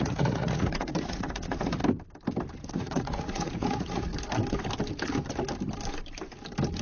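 Crackling wind noise on the microphone and water slapping against a small open boat's hull, full of scattered clicks and ticks, dipping briefly about two and a half seconds in.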